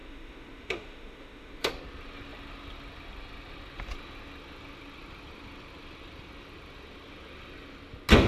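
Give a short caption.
A 2009 Jeep Patriot's hood being handled: a couple of sharp clicks as it is opened.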